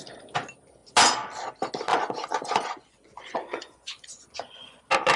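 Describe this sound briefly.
Meat cleaver chopping through the joints of a raw whole chicken on a wooden cutting board, cutting off the feet: a series of sharp, uneven knocks.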